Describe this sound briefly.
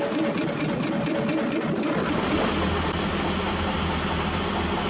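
Diesel engines of hydraulic excavators running as they load rock into a dump truck.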